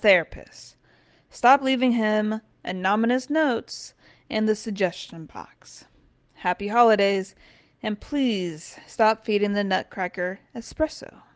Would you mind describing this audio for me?
Speech > Solo speech
“Elf HR Memo” (comedy / character voice / workplace holiday)
A silly, chaotic holiday office memo from Elf HR. Great for character reads or fun social audio. Attention North Pole staff: Whoever keeps replacing the cocoa powder with glitter—we will find you. HR is also reviewing the unauthorized reindeer karaoke incident. Please remember: Santa is not a therapist. Stop leaving him anonymous notes in the suggestion box. Happy holidays. And please stop feeding the Nutcracker espresso.
elfvoice, holidaycomedy, ministory, script